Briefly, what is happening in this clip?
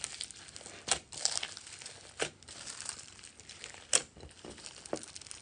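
Foam beads and glitter mixed into slime by hand, with irregular sharp clicks, pops and crunches as the slime is pressed and squeezed.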